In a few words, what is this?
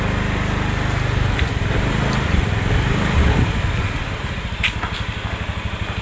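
vehicle engine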